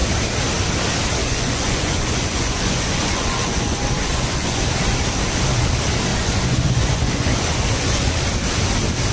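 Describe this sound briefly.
Steady rushing noise from a moving vehicle on a waterlogged road: water and wind buffeting the microphone over a low engine hum.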